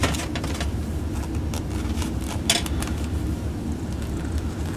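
Rubber-gloved hands handling wire strippers and a coil of solder: a few short rustles and clicks in the first three seconds, over a steady low hum.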